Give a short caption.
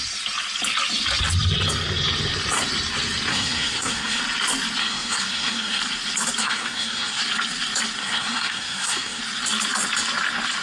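Espresso machine steam wand steaming milk in a stainless steel pitcher.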